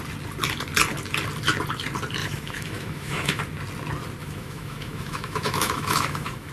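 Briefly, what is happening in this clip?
A Pembroke Welsh corgi biting into a whole head of raw cabbage, tearing leaves off and chewing them: irregular crunching and crinkling of the leaves.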